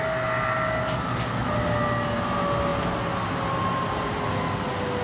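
Tram running along city tracks, heard from inside the car: a steady rumble with a whine that slowly falls in pitch.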